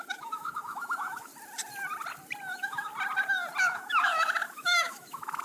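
Wild turkeys calling: a dense run of many overlapping, pulsed calls with no break.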